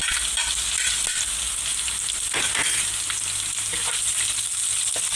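Sliced chillies tipped into hot oil in a wok set off a loud sizzle just after the start. The frying then hisses on steadily while a wooden spatula scrapes and stirs the chillies, shallots, garlic and dried-shrimp sambal, giving scattered clicks and scrapes.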